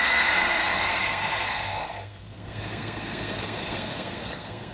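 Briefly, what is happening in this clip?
A woman breathing slowly and deeply while holding a yoga stretch.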